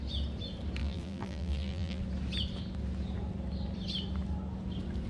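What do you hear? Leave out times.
Small birds chirping.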